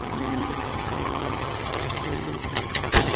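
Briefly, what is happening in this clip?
CNG Autocar ACX automated side-loader garbage truck running at the curb while its hydraulic arm grabs, lifts and dumps wheeled carts: a low engine rumble that swells as the engine revs to drive the hydraulics.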